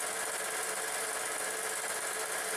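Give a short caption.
Home movie film projector running steadily, a constant motor whirr with the fast rattle of the film transport.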